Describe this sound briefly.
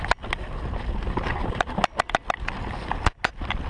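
2015 Giant Reign Advanced mountain bike descending a dirt singletrack at speed: tyres rolling over the trail with wind on the microphone, and frequent irregular sharp clicks and rattles.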